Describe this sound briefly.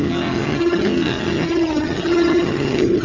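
Motorcycle engine revved hard, its pitch repeatedly climbing and dropping back as the rider accelerates and shifts.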